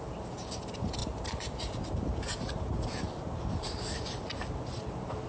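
Paperback book page being handled and turned: faint, crisp paper crackles and rustles from about a half to four and a half seconds in, over a low steady rumble.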